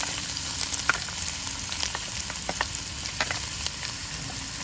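Chopped shallots, garlic and ginger sizzling in hot oil in a wok, with scattered sharp crackles and pops, as the aromatics are sautéed until they turn golden.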